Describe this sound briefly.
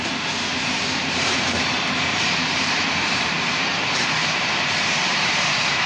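Steady roar of a gas-fired glory hole furnace burning.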